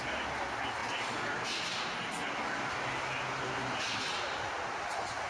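Steady, loud vehicle rumble with a low hum underneath, and two short hissing bursts about one and a half and three and a half seconds in.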